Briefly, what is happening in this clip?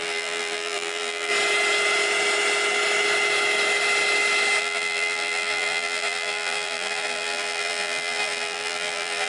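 Handheld craft heat tool running steadily, a constant fan whir with a steady hum, as it blows hot air to dry marker ink on a canvas.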